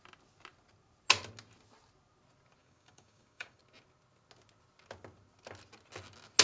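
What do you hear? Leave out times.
Plastic wire-harness connectors being pulled off a Fisher & Paykel washer's motor control circuit board: a scattered series of small clicks and snaps as the plugs come free, with wires rustling.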